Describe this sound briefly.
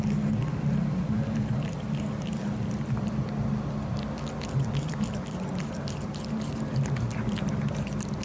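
A cat lapping milk from a bowl.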